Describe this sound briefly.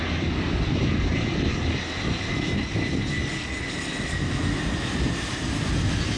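Jet engines of a three-engined airliner on final approach with its gear down: a steady rumble.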